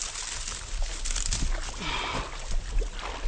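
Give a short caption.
Marsh water sloshing and dry cattail stems crackling as a person in waders reaches down into the water and mud, with many short irregular crackles.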